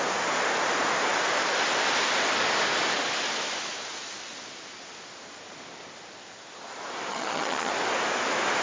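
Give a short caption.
Sea waves breaking on a beach.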